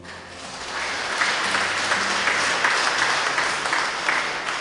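Audience applauding, swelling over the first second or so and tapering off toward the end.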